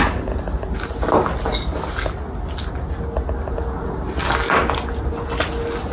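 Three sharp cracks, about a second in, just after, and the loudest near the end, with faint scattered ticks over a low steady hum.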